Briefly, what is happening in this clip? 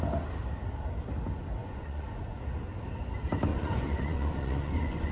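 Seibu 30000 series electric train running, heard from inside the front car: a steady rumble of wheels on rail.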